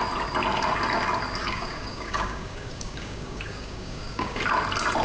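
Milky silver chloride slurry trickling and dripping from a plastic bottle into a coffee filter in a plastic strainer, with a few light clicks of plastic. This is the precipitate being filtered out of the nitric acid solution.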